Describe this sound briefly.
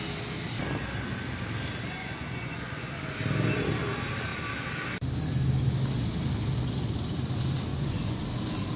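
Steel sheet being handled.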